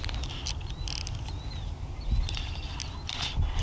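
Baitcasting reel being handled and adjusted: a handful of scattered sharp clicks and knocks over a steady low rumble.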